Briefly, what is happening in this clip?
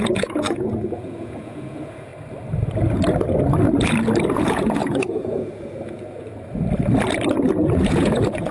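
Scuba regulator exhaust heard underwater.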